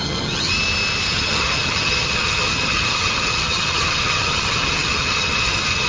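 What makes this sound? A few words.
motor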